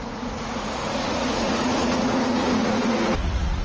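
Heavy rain pouring down, mixed with the hiss of traffic on the wet road, growing steadily louder and then cutting off suddenly near the end.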